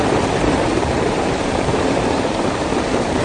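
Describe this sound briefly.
Heavy rain pouring down steadily.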